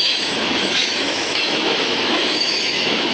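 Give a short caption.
Loaded freight cars rolling past on steel wheels, a steady rumble and clatter.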